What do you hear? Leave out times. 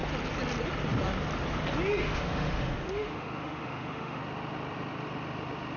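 Emergency vehicle engines idling with a steady low hum.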